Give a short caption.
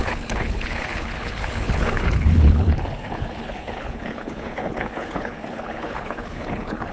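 Mountain bike riding over a rough dirt trail: a continuous rattle and rush of tyres and bike over the ground, with scattered clicks and knocks.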